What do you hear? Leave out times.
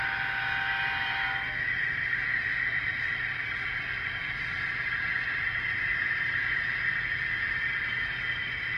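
Model diesel locomotives' sound decoders playing a steady engine drone through small onboard speakers.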